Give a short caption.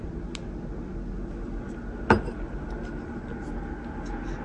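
Handling sounds of a Shimano Twin Power 4000 FC spinning reel being taken apart by hand. The spool slides off the main shaft and the drag knob is set down on a wooden table. There are a few scattered sharp clicks and knocks.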